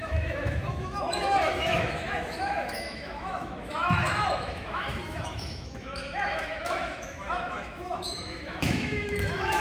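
Volleyball rally in a gymnasium: the ball being struck with sharp smacks, three of them spaced about four to five seconds apart, amid players' and spectators' voices calling out.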